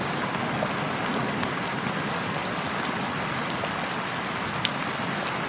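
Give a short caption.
Steady rain falling on a lake's surface.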